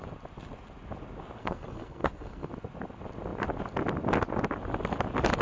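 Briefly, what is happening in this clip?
Wind buffeting the camera microphone.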